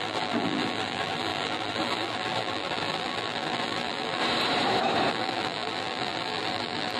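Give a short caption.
Leblond Regal heavy-duty gear-head lathe running with its 20 HP main motor and geared headstock making a steady mechanical hum.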